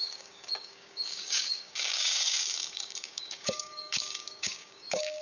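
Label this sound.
knife chopping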